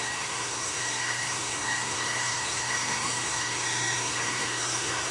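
Steady whooshing machine noise with a low hum and faint high-pitched whines, unchanging in level.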